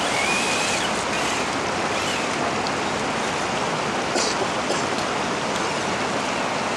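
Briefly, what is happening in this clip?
Steady rushing of shallow river water flowing over the rock shoals.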